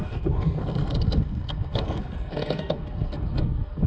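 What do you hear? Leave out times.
White 3/4-inch PVC pipe handled against black PVC tee fittings, giving irregular knocks, clicks and scrapes.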